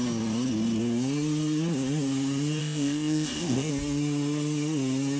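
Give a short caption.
Two-stroke dirt bike engine being ridden, its pitch rising and falling constantly as the throttle is opened and closed, with a steady hiss over it.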